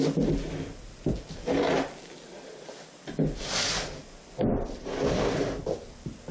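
Large OSB (oriented strand board) frame being handled and set down on a wooden workbench: a series of knocks and short sliding scrapes as the frame is moved and laid flat.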